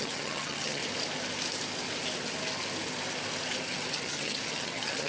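Steady rain falling, an even hiss with scattered faint drop ticks.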